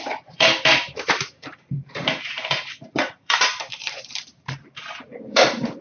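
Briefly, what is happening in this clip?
A sealed Upper Deck Premier hockey card box being unwrapped and opened by hand: crinkling and tearing of its plastic wrap and packaging, with sharp clacks as the box is set down on a glass counter.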